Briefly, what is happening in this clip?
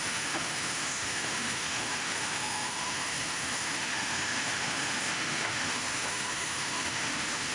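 Industrial band saw running steadily through a wooden slab, giving an even, unbroken hiss of blade and wood.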